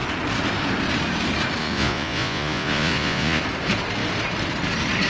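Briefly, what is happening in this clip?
Electric tram running on its rails: a steady rumble and hiss with scattered sharp clicks from the wheels on the track.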